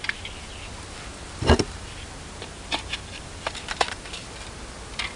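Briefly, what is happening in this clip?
Camp gear being handled in the back of an SUV.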